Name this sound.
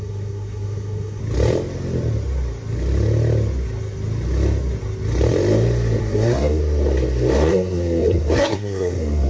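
car engine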